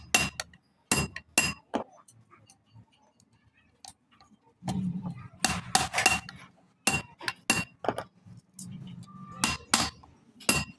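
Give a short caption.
Metal tool striking a truck clutch disc: sharp metallic clinks with a short ringing tone, in several irregular clusters of quick taps.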